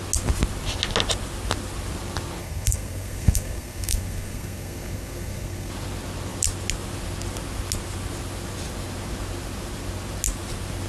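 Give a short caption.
5 mm magnet balls snapping together: sharp, bright clicks, singly or in quick pairs, at irregular intervals with quiet gaps between, as ring-shaped units of balls are pressed onto a larger magnet-ball shell.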